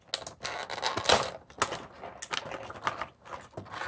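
Stiff clear plastic blister packaging crackling and clicking in quick, irregular snaps as an action figure is worked free of its tray.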